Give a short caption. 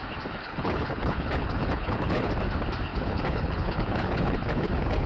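Steam-hauled passenger train running along the line, heard from an open carriage window.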